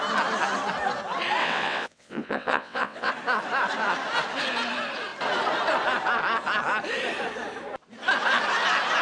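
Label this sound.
laughter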